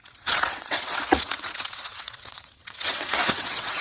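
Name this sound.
tissue paper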